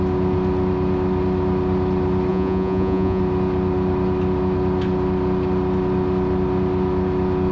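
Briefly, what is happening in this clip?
Corley circle sawmill running with its head saw spinning free, not in the wood: a steady mechanical drone with several held tones that does not change.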